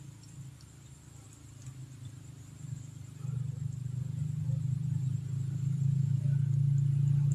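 A low, steady drone that grows clearly louder about three and a half seconds in and then holds, with a few faint ticks over it.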